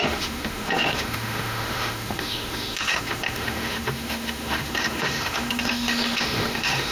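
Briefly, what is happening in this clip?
Ratcheting wrench clicking in short runs as nuts are run onto the bolts of a car's lower door hinge, with a steady low hum underneath.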